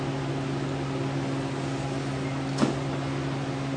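A steady low hum of room tone, with a single short click a little under three seconds in.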